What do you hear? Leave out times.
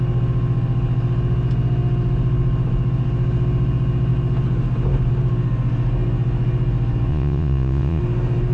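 Skid steer engine running steadily, heard from inside the cab.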